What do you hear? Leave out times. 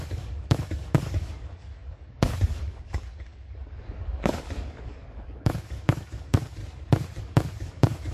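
Daytime fireworks display.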